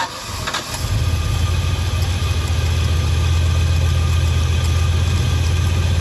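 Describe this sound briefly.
1969 Dodge D200 pickup engine with a Carter AFB four-barrel carburetor, started on the key.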